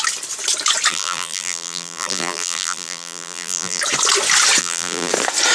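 Water splashing and dripping in an ice-fishing hole as a largemouth bass is pulled up through it, with irregular sharp clicks and splashes and a quieter moment about halfway through.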